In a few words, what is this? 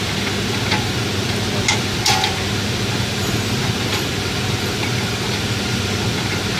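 hand tools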